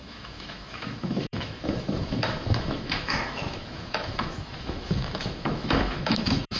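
Scattered knocks, clicks and shuffling of children moving about and stepping on a wooden floor, with a few sharper knocks near the end. The sound cuts out for an instant twice.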